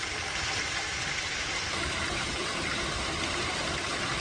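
Ford F-150's 4.2-litre V6 idling with the serpentine belt and pulleys turning and the AC compressor engaged, a steady run with a faint high tone over it. The belt tensioner has lost its tension and wobbles as the engine runs, which the owner takes for the cause of the belt's squeal. A high hiss grows louder about one and a half seconds in.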